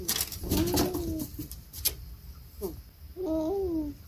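A person humming short, coo-like "mm" sounds with a rise and fall in pitch, twice: about a second in and near the end. Soft clicks and handling rustles fall between them.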